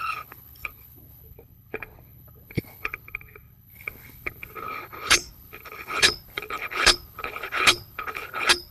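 Steel slide hammer driving a hole into field soil for a soil moisture sensor: a few light knocks as it is set in place, then five sharp metal clanks a little under a second apart in the second half, each with a brief ringing tone.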